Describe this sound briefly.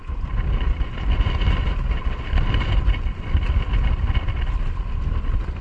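A boat's engine idling steadily, with a continuous low rumble that rises and falls and a constant thin hum above it, under wind and water noise.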